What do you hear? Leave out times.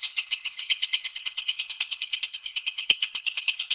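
Lovebird ngekek: a long, unbroken chatter of rapid, high, harsh notes with no pause, the continuous 'konslet' style prized by keepers.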